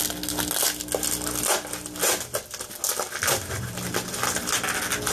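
Packaging of a two-pack of nail polishes being opened by hand: crinkling and tearing, with several sharp crackles.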